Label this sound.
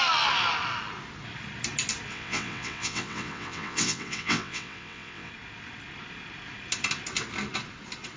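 cordless drill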